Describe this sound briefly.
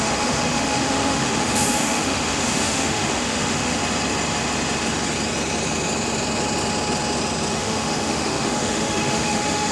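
Double-decker bus idling at a stop.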